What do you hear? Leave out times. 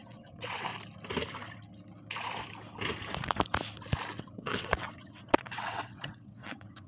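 Water splashing and sloshing against a small wooden outrigger boat in choppy water, in repeated bursts with scattered sharp clicks and knocks.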